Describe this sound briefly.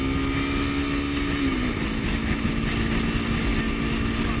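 Sport motorcycle engine pulling away from low speed.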